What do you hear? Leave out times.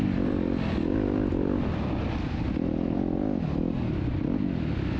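Enduro dirt bike engine being ridden hard off-road, its revs rising and falling continuously with throttle and gear changes.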